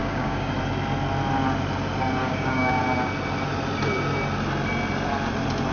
shipyard, novigrad - bicycle, pressure washers, water